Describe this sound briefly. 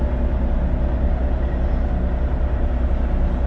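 Renault Magnum 520's turbo-diesel engine idling steadily, heard from inside the cab as a low rumble, with a few faint clicks.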